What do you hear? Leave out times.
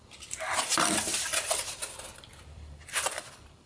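Backing paper peeled off strips of waterproof double-sided tape on a plastic mesh panel in a few short rips.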